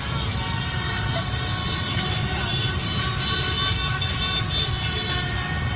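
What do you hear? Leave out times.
Dense motorbike street traffic and crowd: many horns tooting and blaring at once over the low rumble of engines, with scattered voices.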